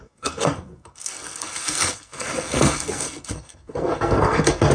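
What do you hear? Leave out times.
Thin plastic packaging bag crinkling and rustling as it is handled and pulled off a hard plastic toy part.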